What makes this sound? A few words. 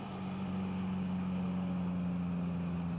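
motorcycle engine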